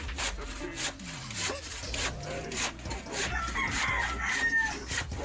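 Handsaw cutting a wooden plank in steady back-and-forth strokes, about two a second. A rooster crows in the background about three and a half seconds in.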